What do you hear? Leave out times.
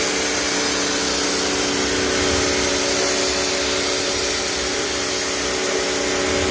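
Pressure washer running: the motor and pump hum steadily under the hiss of the spray from the wand.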